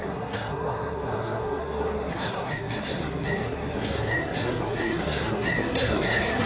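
A flock of geese honking: a few scattered calls at first, then many short overlapping honks from about two seconds in. A low steady rumble runs underneath.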